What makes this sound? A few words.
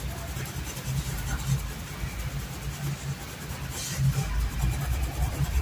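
paintbrush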